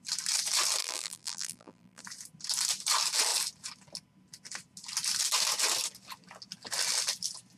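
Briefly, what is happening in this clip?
Foil trading-card pack wrappers being torn open and crinkled by hand.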